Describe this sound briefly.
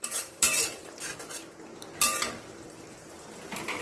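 Spatula stirring paneer cubes through spinach puree in a stainless steel pan: scattered scrapes and knocks against the pan.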